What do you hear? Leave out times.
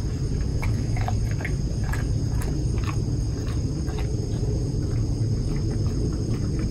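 Golden retriever crunching Wheat Thins crackers picked up off concrete: irregular crisp crunches and clicks.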